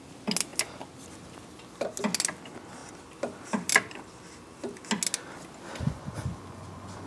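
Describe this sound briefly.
A half-inch ratcheting combination wrench clicking in short, irregular runs and clinking against metal as the nut on the battery hold-down bar is tightened.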